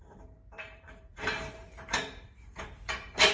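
A steel hinge pin pushed into a steel tipper-body hinge: a series of metal clinks and scrapes, ending in the loudest knock about three seconds in as the pin seats.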